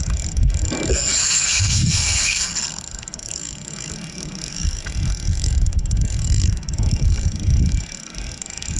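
Irregular low rumbles and knocks of wind and handling on the camera microphone, with a short hiss about one and a half seconds in.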